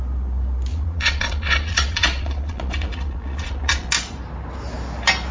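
Light metallic clicks and clinks as a metal radiator guard and its bolts are handled and fitted against a motorcycle radiator: a quick run of clicks about a second in, then a few single clinks, over a steady low hum.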